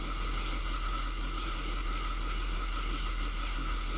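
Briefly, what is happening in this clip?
Narrowboat's engine running steadily while the boat cruises, a constant low hum with a steady drone over it.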